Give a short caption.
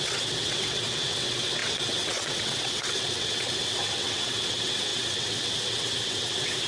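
Forest insects making a steady high-pitched drone.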